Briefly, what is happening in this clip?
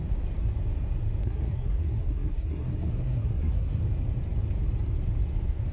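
Car driving at low speed, heard from inside the cabin: a steady low rumble of engine and tyre noise with no big changes in pace.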